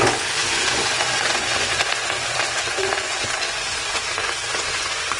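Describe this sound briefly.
Cubed raw pork belly hitting hot oil with fried garlic and onion in an aluminium pot and being stirred.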